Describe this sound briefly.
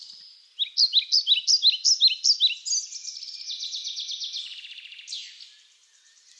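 A songbird singing.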